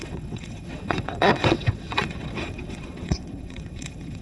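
A few scattered clicks and taps from small objects being handled, the loudest a sharp knock about a second in.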